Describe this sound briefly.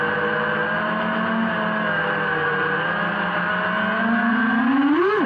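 FPV quadcopter's brushless motors and propellers whining at a steady cruising throttle, the pitch drifting gently.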